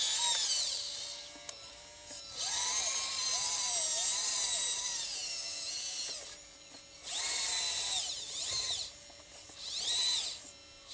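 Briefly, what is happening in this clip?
Electric motors and hydraulic pump of a radio-controlled scale Liebherr LR 632 tracked loader whining in repeated bursts as the model drives and works its bucket, the pitch rising and falling with load, stopping briefly between moves.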